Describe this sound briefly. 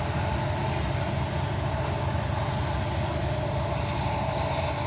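Loaded freight train of covered hopper cars rolling past at speed: steel wheels running on the rails in a steady, unbroken noise.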